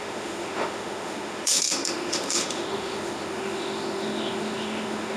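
A quick run of sharp clicks and clatters, like small hard objects knocking together, about two seconds in, the first the loudest. A faint steady hum lies underneath.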